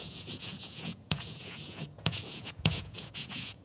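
Chalk writing on a blackboard: a run of short, scratchy strokes with several sharp taps of the chalk against the board.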